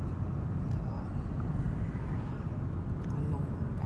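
Steady low road and engine rumble inside the cabin of a moving car at highway speed.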